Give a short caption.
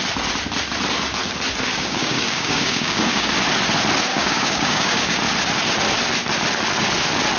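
A long string of firecrackers going off in a dense, rapid, continuous crackle of pops.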